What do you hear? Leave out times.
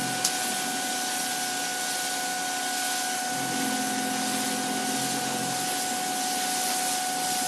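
Compressed-air spray gun hissing steadily as finish is sprayed onto a hardwood tabletop, with a steady hum beneath.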